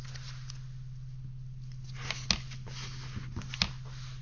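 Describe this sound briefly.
Framer's tape being pulled off its roll in short rasps and pressed down onto a wooden board.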